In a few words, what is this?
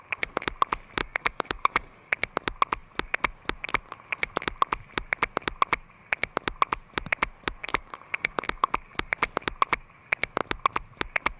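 crackling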